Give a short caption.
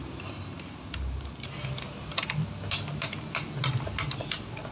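Sharp, irregular plastic clicks as hands work the hose fittings on a small electric pressure washer.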